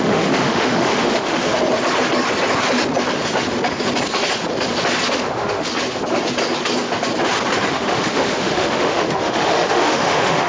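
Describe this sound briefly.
Sri Lankan passenger train running along the line, heard from an open carriage window: the steady running noise of wheels and carriages on the rails.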